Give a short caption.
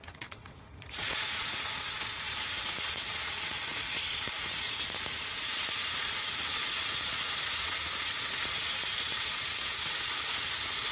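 A few light clicks.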